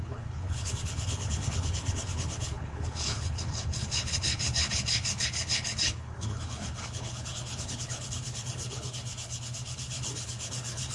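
Hand-sanding a knife clamped in a vise: sandpaper rubbed back and forth in quick, even strokes, with a couple of brief pauses.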